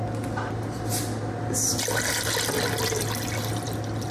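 Water poured from a plastic mug into a pot of nihari gravy in an aluminium pressure cooker, splashing and gurgling, heaviest about halfway through. A steady low hum runs underneath.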